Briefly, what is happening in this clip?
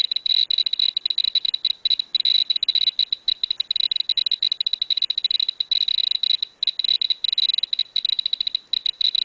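Terra-P dosimeter's beeper chirping very rapidly at a high, steady pitch, so fast that the chirps nearly run together. It is counting radiation from a thorium- and uranium-bearing ekanite gemstone held against its exposed Geiger–Müller tube, at a dose rate of about 11 microsieverts per hour.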